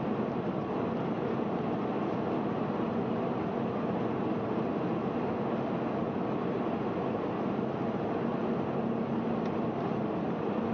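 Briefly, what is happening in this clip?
A car driving through a road tunnel, heard from inside the cabin: steady tyre and engine noise with a low hum.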